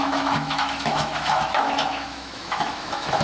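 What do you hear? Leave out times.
Diesel engines running as a dump truck's hydraulic hoist raises its loaded tipper bed, with repeated hissing and scattered knocks.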